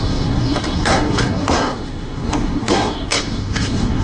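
Naan dough being slapped and patted by hand on a floured counter and between the palms. A few sharp slaps, the loudest about one and a half seconds in and again near three seconds, over a faint steady background hum.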